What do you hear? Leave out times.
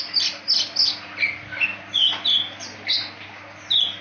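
Male Van Hasselt's sunbird (kolibri ninja) singing vigorously: a rapid run of short, sharp, high chirps and twitters.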